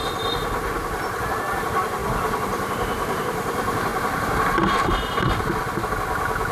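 Royal Enfield Bullet 350's single-cylinder engine running steadily under way, with two sharp knocks about four and a half seconds in, half a second apart.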